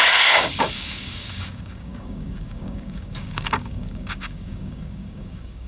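Iwata Eclipse HP-CS airbrush spraying paint onto a test card in a steady hiss. The hiss fades over the next second and cuts off a little under two seconds in. A few faint clicks follow later.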